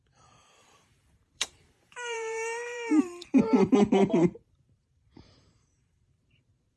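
Baby cooing: one long, high-pitched vocal sound that drops in pitch at the end, followed by about a second of quick choppy laugh-like sounds. A single click comes just before.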